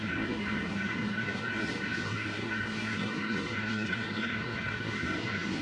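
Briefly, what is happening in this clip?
Empty Union Pacific flatcars of a work train rolling past at a grade crossing: steady wheel and rail rumble with some clicking and a couple of sharp clanks early on. Over it the crossing bell rings steadily.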